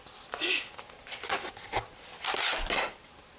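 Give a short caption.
Hand-writing an answer: a few light clicks and taps.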